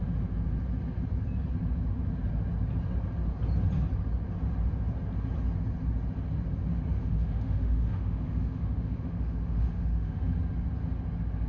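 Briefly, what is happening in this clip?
Inside a Bombardier Comet IIM passenger coach running along the track: a steady low rumble of the wheels and running gear, with faint scattered clicks.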